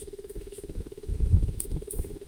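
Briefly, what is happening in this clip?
Dry red chillies crackling and rustling as they are snapped and stemmed by hand, in small scattered clicks. Irregular low rumbles of wind on the microphone and a steady low hum run underneath.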